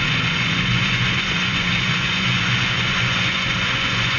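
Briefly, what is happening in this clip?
Inline-four sport motorcycle engine running at highway speed, its note drifting up and down a little with the throttle, under a heavy rush of wind on the camera.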